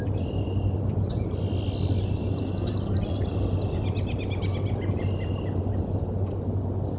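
Wild birds chirping, whistling and trilling, with a fast trill of rapid repeated notes near the middle. Under them runs a steady low rumble.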